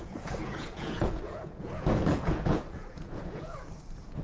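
Knocks and thumps of a suitcase being handled and opened: a sharp click about a second in, then a short cluster of knocks.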